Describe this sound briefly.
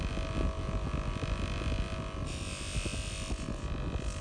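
A bench-mounted motor-driven wheel runs steadily with a low rumble and a faint steady hum. Small steel parts, a rod and a coil spring, are held against it for cleaning.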